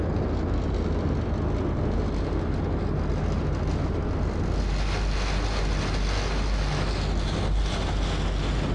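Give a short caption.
Ferry's engines running with a steady low drone.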